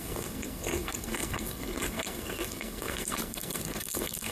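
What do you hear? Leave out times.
Close-miked eating: a person chewing and biting into fried eggs with crunchy croutons, with many short crunches throughout.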